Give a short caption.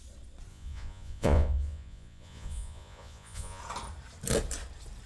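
Cleaver chopping frog meat on a round wooden chopping board.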